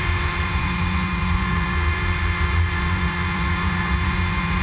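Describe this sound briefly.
Electric motor and propeller of a HobbyKing EPP foam FPV plane running in flight, heard from the onboard camera with wind noise.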